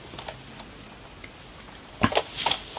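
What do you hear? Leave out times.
A few faint ticks.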